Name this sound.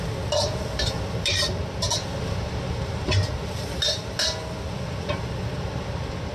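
wok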